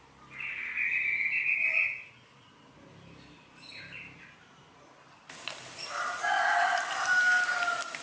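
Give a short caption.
Bitterballen deep-frying in hot oil.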